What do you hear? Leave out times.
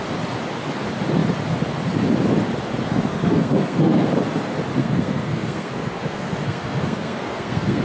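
Wind gusting across the microphone over the wash of breaking ocean surf.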